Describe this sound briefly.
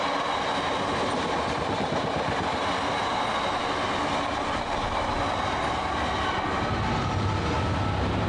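A passenger train runs past a station platform, its wheels clicking over the rail joints.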